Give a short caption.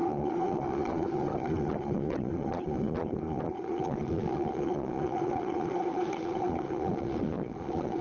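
TerraTrike recumbent tricycle rolling along a paved path, heard from a camera mounted on the trike.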